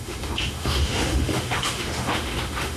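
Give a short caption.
Close-miked chewing of a fried shrimp egg roll: the crisp wrapper crackling and crunching between the teeth.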